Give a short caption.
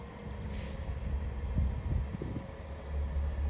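Mack LEU CNG garbage truck pulling up.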